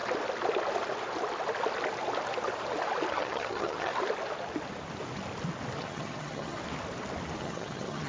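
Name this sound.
stream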